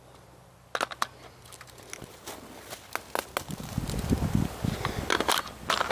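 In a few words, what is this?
airsoft gun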